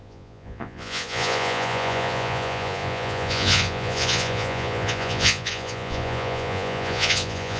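Shower running with a steady hiss of spray, starting about half a second in. Over it, four short scrapes of shower-curtain hooks sliding along the curtain rail as the curtain is pulled and hooked up.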